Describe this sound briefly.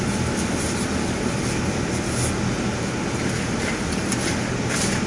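Steady droning background noise with a low hum, like a motor or fan running, and a few faint soft clicks.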